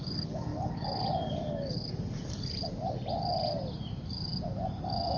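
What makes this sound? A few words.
dove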